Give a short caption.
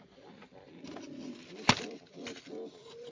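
Domestic pigeon cooing over and over in low, repeated calls.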